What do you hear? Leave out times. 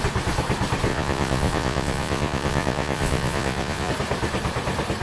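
Indian Railways passenger train running at speed, heard from an open coach door: a dense, steady rush of wheel and track noise.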